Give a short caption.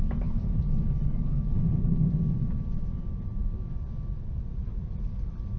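Interior running noise of a Stadler KISS double-deck electric train under way.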